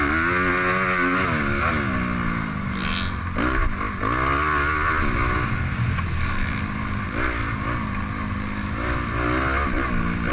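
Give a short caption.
Dirt bike engine racing around a motocross track, revving up through the gears in repeated rising climbs and backing off between them.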